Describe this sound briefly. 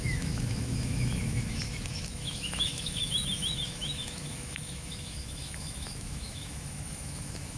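Outdoor ambience after rain.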